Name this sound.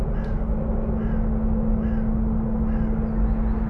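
gunshot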